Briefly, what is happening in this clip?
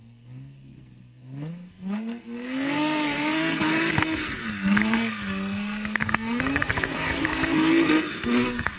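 Car engine revved hard through a burnout.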